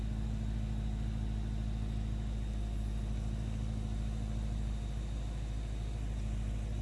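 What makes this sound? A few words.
car engine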